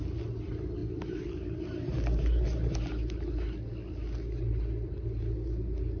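Steady low rumble of a ride on a Heron-Poma chairlift, heard through a phone's microphone. It swells briefly about two seconds in, with scattered faint clicks.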